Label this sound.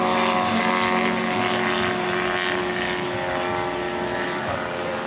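model airplane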